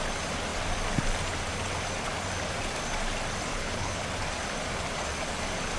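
Soft, steady rush of a flowing stream.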